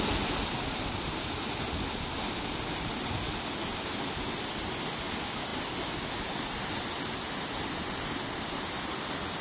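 Natural waterfall: water falling in a steady, unbroken rush.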